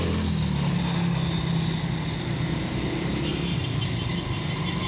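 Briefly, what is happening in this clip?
Busy street traffic: engines of cars, motorcycles and motor rickshaws running and passing close by, with a steady hum of traffic throughout.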